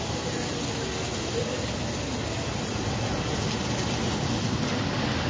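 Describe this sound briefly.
Steady low rumble with a high hiss: constant background noise with no distinct events.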